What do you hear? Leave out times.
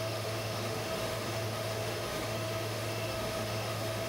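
Engine of the craft carrying the camera running steadily at a constant speed while under way on the water: a continuous drone with a steady low hum and a few constant higher tones.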